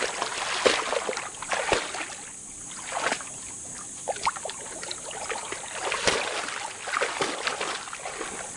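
A dog wading in shallow floodwater, with irregular splashing and sloshing as it noses a floating dead armadillo. A steady high hiss runs behind it.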